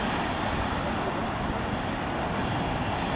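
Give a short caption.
Twin-engine jet airliner climbing out after takeoff: steady jet engine noise.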